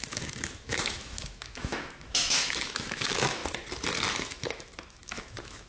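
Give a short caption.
Wrapping crinkling and rustling in irregular bursts as it is handled, while Critter Clay is got out to fill a mount's eye sockets.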